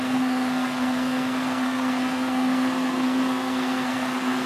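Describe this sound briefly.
Forage harvester chopping standing maize, with a tractor's engine running alongside: a steady machine hum with a constant droning tone held throughout.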